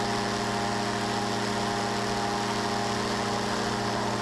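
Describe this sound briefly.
Powered parachute's engine and propeller running at steady power in flight: a constant drone made of evenly spaced tones whose pitch does not change.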